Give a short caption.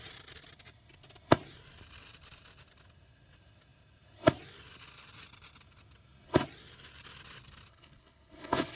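Alien brand Crazy Comets 8-shot Roman candles firing.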